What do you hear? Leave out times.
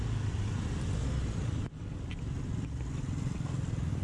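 Motorcycles and scooters riding past close by, their small engines running, over general road traffic noise.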